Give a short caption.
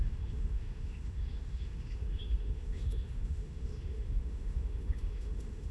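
Low, steady wind rumble on the microphone, with a few faint clicks as a hook is worked out of a largemouth bass's mouth.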